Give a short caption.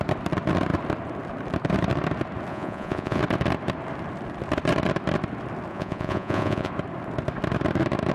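Daytime aerial fireworks going off in a dense, continuous barrage of bangs and crackles, starting suddenly at the outset with no pause.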